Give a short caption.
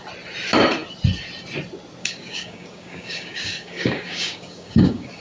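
Wooden rolling pin rolling dough on a tiled countertop.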